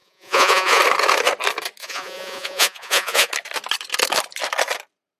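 Plastic toy car being crushed under a car tyre: loud, dense cracking and crunching with many sharp snaps, starting about half a second in and cutting off suddenly.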